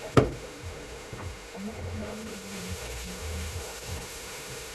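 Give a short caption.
Onions sizzling in a pan on the stove while being stirred.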